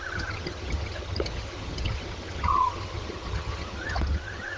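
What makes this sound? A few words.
animal call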